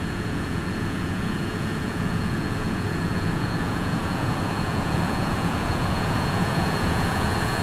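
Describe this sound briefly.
Self-propelled almond sweeper's engine and blower fan running as the machine approaches, growing steadily louder, with a thin steady high whine over the rushing noise.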